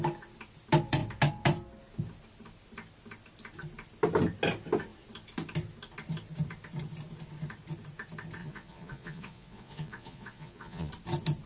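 Irregular small clicks, taps and rattles of metal hand tools and fittings being handled while a well pressure switch is worked onto its pipe fitting, with a few busier clusters of knocks.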